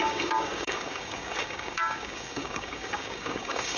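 Metal ladle stirring a pot of palov, the pork and egg stew, clinking against the side of the aluminium pot. There are a few sharp, ringing clinks, the loudest about two seconds in.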